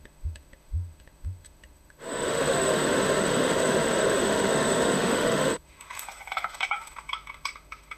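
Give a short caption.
A run of light glassy clinks and a few soft thumps.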